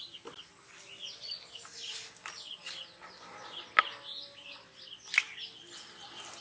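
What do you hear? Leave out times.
Small birds chirping in the background.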